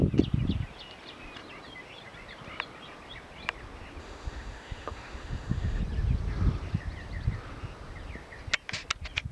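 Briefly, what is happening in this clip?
Wind buffeting the microphone in gusts.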